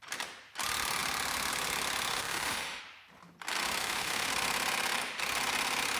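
Impact wrench hammering as it undoes a bolt in a car's engine bay. Two short bursts come first, then a run of about two seconds, then a long unbroken run from about three and a half seconds in.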